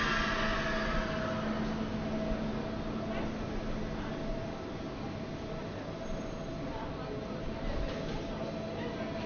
Ankunft und Aussteigen in Basel
Basel Bahnhof, Ausstieg und Weiterfahrt im Tram